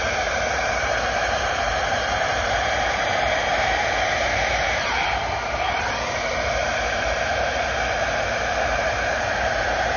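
Small hair dryer with a mesh nozzle running steadily, a constant rushing blow of air.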